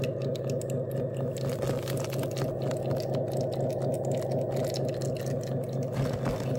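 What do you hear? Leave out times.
Small electric hydraulic pump of an RC dump truck running with a steady, rapidly pulsing hum, with a few short knocks now and then.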